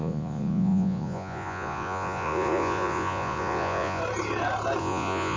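The diesel engine of a JCB backhoe loader running steadily, a low even drone.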